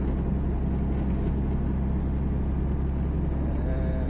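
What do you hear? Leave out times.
A motor vehicle's engine and tyre noise heard from inside the vehicle as it drives steadily along an asphalt road: an even, low drone.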